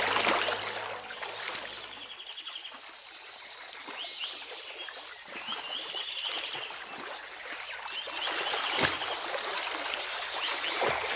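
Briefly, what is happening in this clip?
Frogs calling: short rising chirps repeated in quick runs, with a few sudden splashes in the water.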